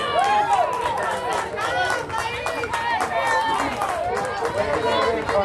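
Several high-pitched girls' voices talking and calling out at once, overlapping throughout.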